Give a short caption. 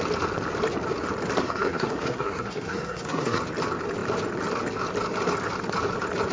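City bicycle with a wire front basket rattling continuously as it rides over cobblestones, the basket and frame clattering with each bump over the tyre noise.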